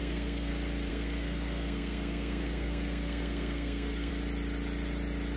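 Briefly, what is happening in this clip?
Pressure washer running steadily: the machine's constant hum under the hiss of its water jet blasting concrete.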